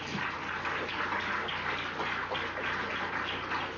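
Audience applauding: many people clapping together, keeping up steadily.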